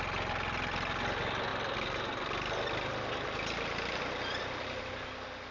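Tractor engine running steadily while it drags a tine cultivator through dry cow manure, turning the manure over so that it dries. The engine grows fainter toward the end as the tractor moves off.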